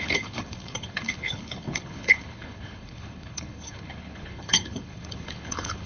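Fork clinking and scraping on a china plate as a piece of strudel is cut and lifted, in light, scattered clicks, with two sharper clinks about two and four and a half seconds in.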